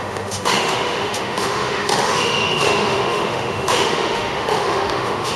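Tennis rally in a large indoor hall: the ball struck by the rackets and bouncing on the hard court, a sharp hit about every second and a half. A high squeak is held for over a second partway through.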